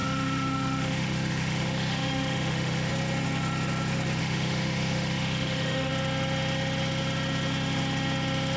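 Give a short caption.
Case 1816C skid steer's engine running steadily at idle: a loud, even hum, with a few higher tones that fade in and out.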